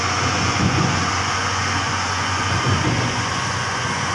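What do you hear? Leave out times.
Diesel engines of a mining dump truck and a Hyundai crawler excavator running together, a steady engine hum that grows gradually louder as the truck drives closer.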